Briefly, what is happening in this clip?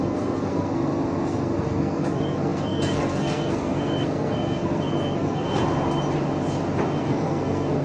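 A metro train running, heard from inside: a steady rumble and hum.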